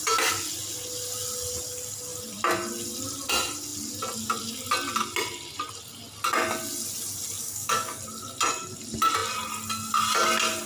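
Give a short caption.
A metal spatula scraping and clinking irregularly against a stainless steel saucepan as Planta margarine is stirred, the margarine melting and sizzling in the pan.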